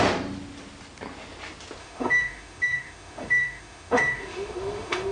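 Microwave oven door shut with a clunk, then four short keypad beeps about half a second apart as the buttons are pressed, and the microwave starts running with a steady hum.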